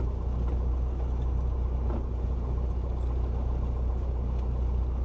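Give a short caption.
Cessna 172's four-cylinder piston engine and propeller running steadily, heard from inside the cabin as a loud drone.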